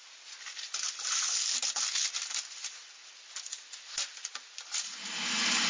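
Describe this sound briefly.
Gloved hands rubbing brown antique gel into a leather strap on crinkly craft paper, with scattered rustling and rubbing.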